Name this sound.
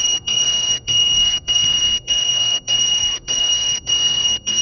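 alarm buzzer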